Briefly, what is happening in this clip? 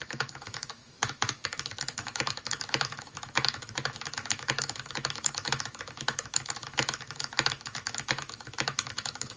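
Typing on a Tofu65 65% mechanical keyboard with lubed Gateron Ink Black v2 linear switches in a brass plate and pudding keycaps: a steady, irregular run of keystroke clacks.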